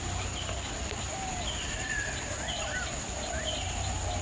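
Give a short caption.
Birds calling in a wet meadow.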